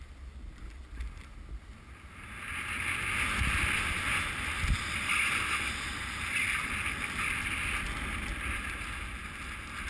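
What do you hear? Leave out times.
Snowboard scraping and hissing over packed snow, heard through a GoPro worn by the rider.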